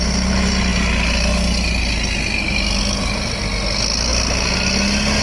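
Cat D7R bulldozer's diesel engine running steadily under the operator. The engine note sags a little in the middle and picks up again near the end.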